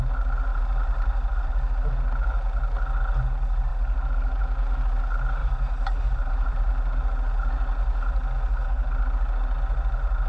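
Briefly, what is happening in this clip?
Sportfishing boat's engine running steadily, heard from on board as a constant low hum, with a few brief knocks.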